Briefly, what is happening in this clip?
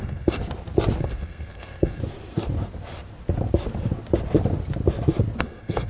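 Knife cutting around the top of a whole pumpkin to take off a lid.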